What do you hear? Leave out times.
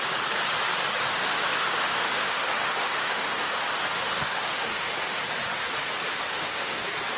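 Small waterfall spilling down a rock face into a shallow pool: a steady rush of falling water.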